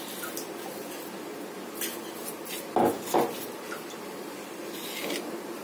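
A silicone spatula scraping ground stuffing out of a steel mixer-grinder jar and onto a plate, with two sharp knocks about two and a half seconds in, half a second apart.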